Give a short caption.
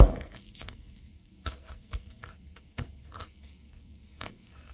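Kitchen knife slicing down through a chilled cheesecake and its crunchy cookie-crumb base.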